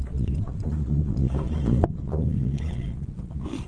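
A spinning reel being cranked under the pull of a hooked bass, its handle and gears clicking over a steady low rumble, with one sharp click about halfway.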